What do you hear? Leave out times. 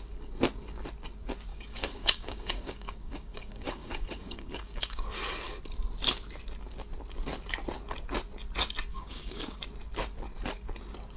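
Close-miked crunching and chewing of crispy fried lotus root slices, a dense run of quick crackling bites and chews.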